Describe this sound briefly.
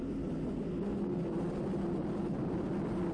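Keikyu electric commuter train running at speed, heard from inside the car: a steady rumble of wheels on rail with a low motor hum.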